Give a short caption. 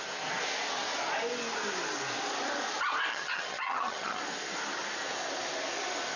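Canister vacuum cleaner running steadily, with a small dog barking at the nozzle.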